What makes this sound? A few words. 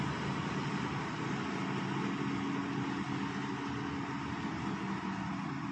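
bulldozer engine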